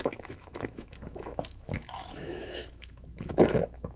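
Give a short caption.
Close-miked chewing of a chocolate-coated snack cake: wet mouth sounds with crisp crackles of the chocolate coating, irregular throughout.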